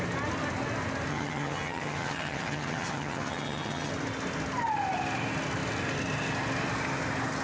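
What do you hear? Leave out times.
Street noise: voices of a crowd talking over road traffic.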